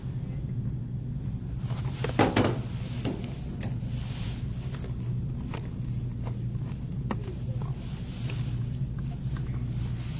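Packaged cat toys being handled and moved on store pegboard hooks: light rustles and clicks of card and plastic packaging, with a louder rustle about two seconds in, over a steady low hum of the store.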